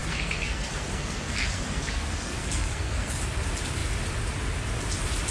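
Steady rain falling on a wet veranda floor and roof, with scattered drops ticking.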